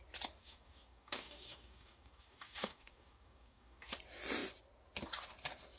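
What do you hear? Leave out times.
Trading cards handled, with light scattered clicks.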